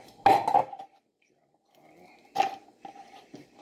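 A kitchen knife and an avocado being handled on a cutting board as the avocado is split open: two sharp knocks, about half a second in and about two and a half seconds in, with softer scraping and handling between them.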